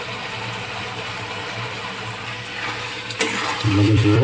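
Steady low kitchen hum with a faint hiss. About three and a half seconds in comes a single sharp knock, and a voice starts near the end.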